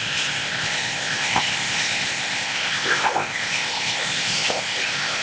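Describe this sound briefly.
Spice masala (turmeric, chilli, coriander and cumin powder with garlic paste) frying in oil in a pan, a steady loud sizzle, with light scrapes from a spoon stirring it now and then. This is the stage where the masala is fried down before the tomatoes and fish go in.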